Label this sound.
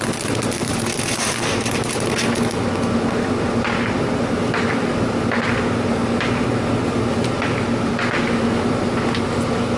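firework fountain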